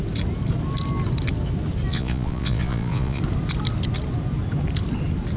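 A person chewing raw fish, with irregular wet clicks and smacks of the mouth over a steady low background rumble.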